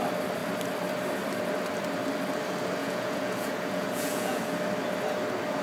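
Steady drone of running plant machinery with a faint steady hum-tone, plus a few soft clicks of operator-panel keys being pressed.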